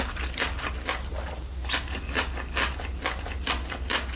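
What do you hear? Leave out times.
Close-miked eating of thin, chewy cold milmyeon wheat noodles.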